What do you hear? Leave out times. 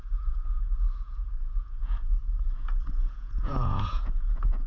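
Wind buffeting the microphone over the wash of sea water against the rocks.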